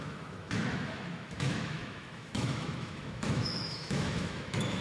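A basketball dribbled on a hardwood gym floor, steady bounces about once a second, seven in all. A short sneaker squeak sounds about three and a half seconds in.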